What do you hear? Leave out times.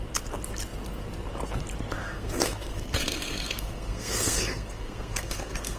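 Close-miked eating: biting into and chewing spicy tripe-wrapped meat.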